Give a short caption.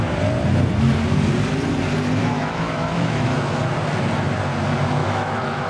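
Several Late Model speedway race cars' V8 engines running hard in a pack, blending into one steady, loud engine noise whose pitch wavers as the cars lap.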